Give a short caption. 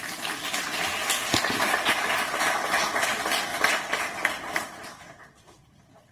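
Audience applauding.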